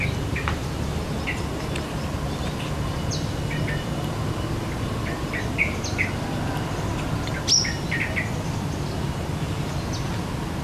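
Yellow-vented bulbul giving short, scattered chirping notes, with one louder, sharp, falling call about seven seconds in.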